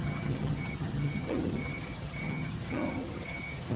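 Steady rain with frogs croaking: a low, pulsing croak about every second and a half over a short high chirp repeating about twice a second.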